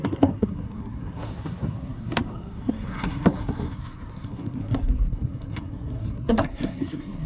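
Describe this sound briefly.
Irregular knocks and clicks aboard a small open fishing boat, over a steady low rumble.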